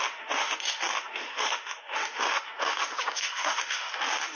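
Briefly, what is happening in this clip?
Crunchy block ice coated in milk powder being chewed with big bites, close to a clip-on microphone: a rapid, continuous run of crisp crunches.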